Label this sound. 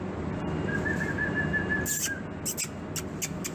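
whistle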